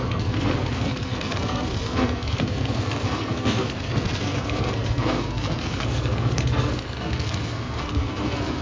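Automatic film-wrapping packing machine running steadily as it wraps and heat-seals packs of clutch plates, a constant low hum under a dense, irregular crackle of clicks and rattles.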